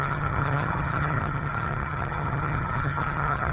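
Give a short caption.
Steady outdoor background hum and hiss picked up by a security camera's low-quality microphone, with a thin steady whine running through it. There are no distinct events.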